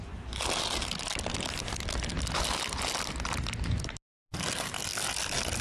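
Clear plastic packaging crinkling and crackling in the hands as a silicone pop-it fidget toy is unwrapped. The sound is faint and briefly cuts out about four seconds in.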